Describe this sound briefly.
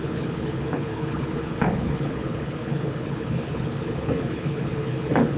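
Furnace blower fan running with a steady hum.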